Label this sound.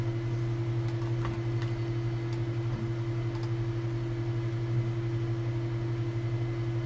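electrical hum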